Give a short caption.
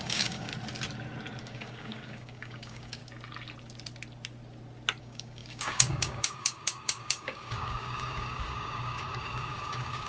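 Konjac noodles and their water tipped from a bag into a stainless steel sieve over a steel bowl, with splashing water and many sharp clicks.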